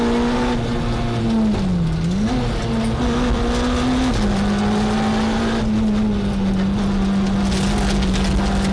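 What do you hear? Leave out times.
Citroën Saxo A6 rally car's engine heard from inside the cockpit, held at high revs at full attack.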